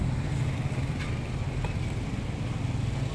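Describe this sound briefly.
A meat cleaver chopping chicken on a wooden block.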